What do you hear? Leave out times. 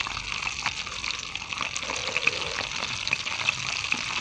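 Fish frying in hot oil in a pan over a wood fire: a steady sizzle with scattered crackles and pops, and an occasional click as the pieces are turned with a fork.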